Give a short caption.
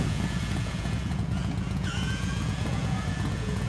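A few short clicks.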